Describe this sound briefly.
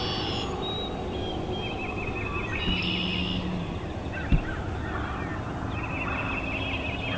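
Distant wild turkey toms gobbling.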